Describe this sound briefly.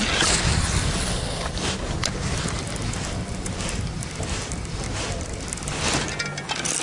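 Fishing reel and rod on a boat.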